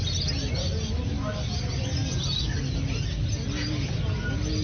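Many caged small birds chirping at once over a steady low rumble of market noise. From about a second in, a low rising-and-falling call repeats roughly once a second.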